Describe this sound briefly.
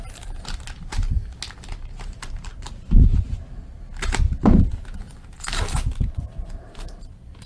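Foil wrapper of a trading-card pack crinkling and tearing open under gloved hands.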